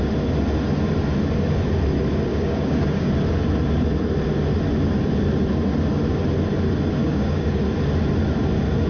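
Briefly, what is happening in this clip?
Steady jet-engine roar from an EA-18G Growler's twin General Electric F414 turbofans at low power while taxiing, heard from inside the cockpit.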